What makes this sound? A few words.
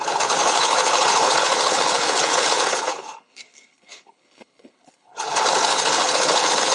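sewing machine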